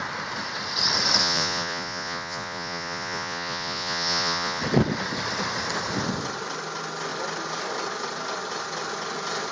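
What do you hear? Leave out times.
First-generation diesel multiple unit running on the rails.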